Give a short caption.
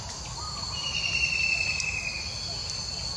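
Insects trilling in a steady, high-pitched chorus that pulses in even, regular segments, over a low background rumble.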